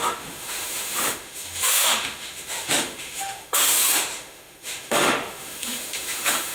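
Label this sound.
trowel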